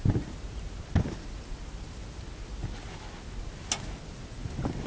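A few separate crunching steps and knocks in snow as a person climbs, with the planting of a pole; the sharpest, loudest knock comes about a second in.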